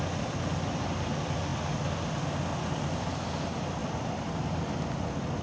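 Idling diesel semi-truck engine: a steady low rumble that holds even throughout.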